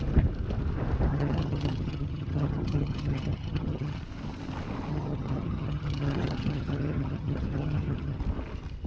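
Wind buffeting the microphone of a camera on a mountain bike rolling fast down a dirt trail, over a low rumble from the tyres with occasional clicks and knocks from the bike.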